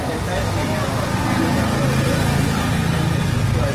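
Steady low hum of motor traffic, with faint voices in the background.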